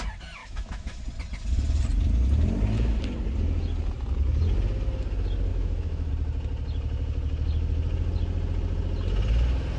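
Chrysler 3.8-litre V6 starting about one and a half seconds in after a few clicks, then idling steadily. The idle carries faint light ticks, and the owner calls the engine knocking and running rough even though no misfires are counted.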